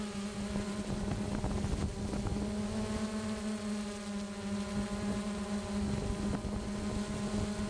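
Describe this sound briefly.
Multirotor drone's electric motors and propellers whining steadily in flight, the pitch shifting slightly as the motors change speed.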